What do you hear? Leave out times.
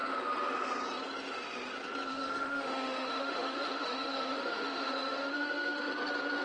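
SHARDOR electric conical burr coffee grinder running as its stainless steel burrs grind whole coffee beans from the hopper, dosing for six cups at a medium, drip-range grind setting.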